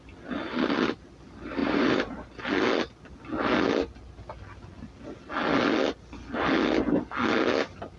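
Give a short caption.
Cornstarch being eaten by the handful close to the microphone.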